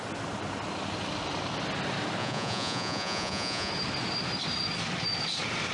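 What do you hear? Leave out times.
Heavy diesel trucks rumbling as they drive into a truck stop.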